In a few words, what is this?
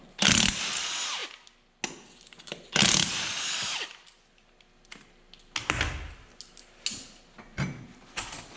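impact wrench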